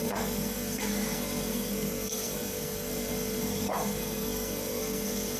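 A few short, quiet sips of whisked matcha from a ceramic tea bowl, the first just under half a second in and the last around four seconds, over a steady electrical hum.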